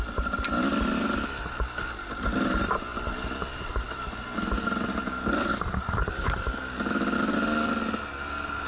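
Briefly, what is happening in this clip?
Two-stroke dirt bike engine on the trail.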